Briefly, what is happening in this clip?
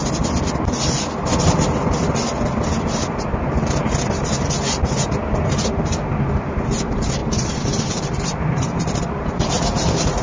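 Felt-tip drawing pen stroking across paper in quick, irregular sketching lines, faint.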